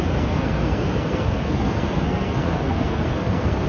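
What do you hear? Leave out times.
Heavy storm surf breaking, with wind buffeting the microphone.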